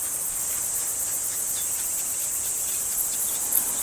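Insects chirring steadily, a high-pitched continuous sound with a fine rapid pulse, over faint outdoor background noise.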